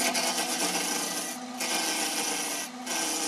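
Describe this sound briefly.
Wood lathe running with a steady motor hum while a hand-held turning chisel cuts into the spinning wooden blank. The tool gives a rough scraping noise that comes and goes in short strokes.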